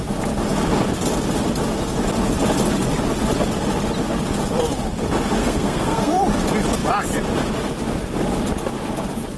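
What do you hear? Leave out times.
Strong tornadic wind, gusting to about 76 mph, with rain buffeting a storm-chasing vehicle, heard from inside the cab as a steady, heavy rushing noise.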